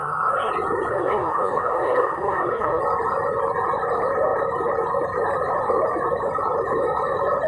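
Steady bubbling roar of a commercial wok range: water boiling hard in a steaming wok over a gas burner, with a tap pouring onto the range.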